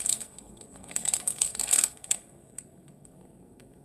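Clear plastic wrappers of tea sachets crinkling as they are handled, in two spells: a short one at the start and a longer one of about a second, ending about two seconds in.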